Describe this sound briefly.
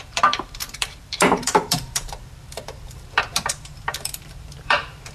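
Irregular clicks and knocks of hands moving parts, hoses and wiring around in a car's engine bay, with a few sharper clicks standing out.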